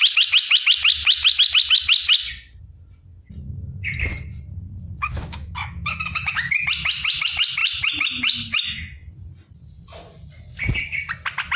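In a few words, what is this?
bulbul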